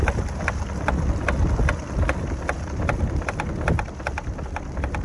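Loose tire chains on a Ram ProMaster camper van thumping against the wheels and body as it drives, a regular knock about two to three times a second over low road rumble. The chains are slack and need readjusting and tightening.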